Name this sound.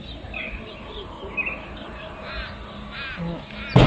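knocks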